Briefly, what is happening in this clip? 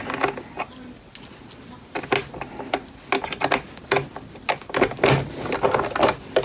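Small metallic clicks and taps from a SentrySafe fire chest's key lock and latch being worked by hand, irregular throughout.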